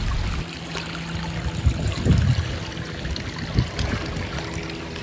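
Water trickling in a garden pond or water feature, a steady running-water sound with a steady low hum underneath.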